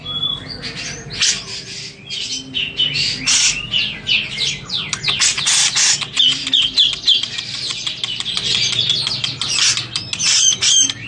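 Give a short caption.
Cucak jenggot (brown-cheeked bulbul) calling over and over: sharp chirps and quick clicking notes.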